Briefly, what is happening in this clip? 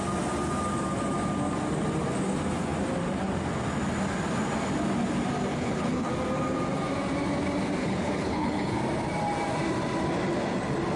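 Melbourne suburban electric train pulling out of a station platform.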